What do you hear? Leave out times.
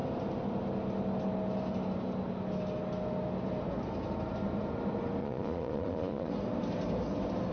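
Mercedes-Benz O530G Citaro articulated city bus heard from inside while riding: engine and drivetrain running steadily.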